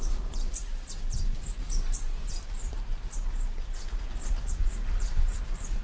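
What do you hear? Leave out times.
Small birds chirping faintly and repeatedly, many short high-pitched chirps, over a low rumble.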